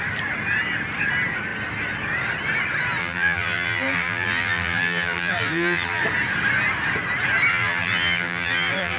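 A large flock of birds calling at once: a dense, continuous chorus of many short, overlapping calls.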